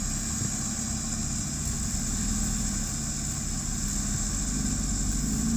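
Off-road vehicle engine idling steadily, the revs lifting slightly near the end.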